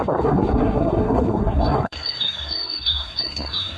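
Small birds chirping a short, high phrase three times in trees, over a faint low hum. Before that, for about the first two seconds, a louder rushing noise with irregular knocks that stops abruptly.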